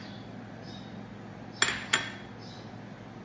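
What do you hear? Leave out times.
A spoon clinking against small ceramic or glass bowls as dry ingredients are added to flour: several sharp clinks at irregular intervals, over a low steady hum.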